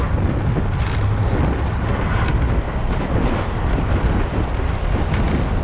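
Steady low rumble of wind on the microphone and tyre noise from a moving bicycle, with city road traffic around it and a few faint clicks.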